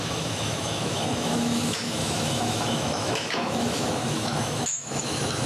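Steel round bars clinking and knocking as they are handled from a stacked pile, a few sharp metallic strikes over a steady background of workshop noise.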